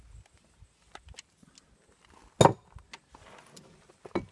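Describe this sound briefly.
Metal clicks and knocks of a chainsaw rotary cutting table's locking knob and fittings as it is loosened, swung to a new angle and locked again.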